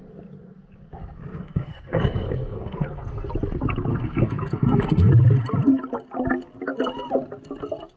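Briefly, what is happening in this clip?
Muffled underwater noise heard through an action camera's waterproof housing: rumbling water movement and bubbling as the diver moves along the lake bottom.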